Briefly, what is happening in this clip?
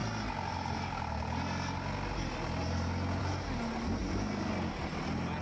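Off-road competition buggy's engine running hard under load, its pitch wavering as the big mud tyres work through a muddy ditch.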